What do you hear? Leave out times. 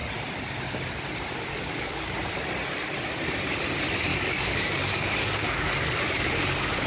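Heavy rain falling steadily, hissing on the street, pavement and trees.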